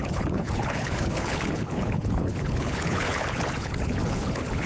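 Wind buffeting the microphone as a steady low rumble, with choppy water splashing against a kayak's hull.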